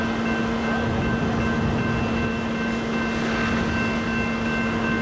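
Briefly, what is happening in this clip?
A heavy engine running steadily with a constant whine, over an even rushing hiss.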